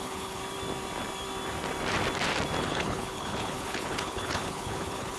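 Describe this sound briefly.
Boat engine running with a steady hum while under way.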